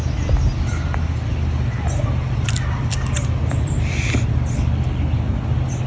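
A chipmunk nibbling and chewing watermelon: scattered small wet clicks and crunches over a steady low rumble.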